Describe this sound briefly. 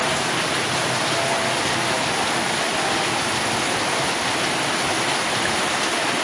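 Heavy rain pouring down, a steady, even downpour that holds at the same loudness throughout.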